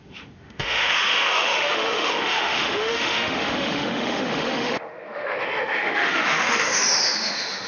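Sea-launched cruise missile's rocket motor firing, loud dense noise that starts suddenly about a second in. After a cut, a second stretch of jet-like noise from the missile in flight carries a falling whistle as it passes.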